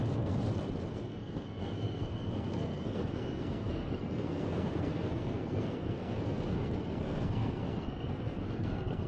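Steady low rumble of a harbor tugboat's diesel engines under heavy power, with a faint steady high whine over it.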